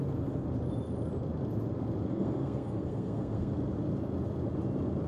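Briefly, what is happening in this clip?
Mercedes-Benz O345G articulated bus's diesel engine idling steadily with the bus standing still.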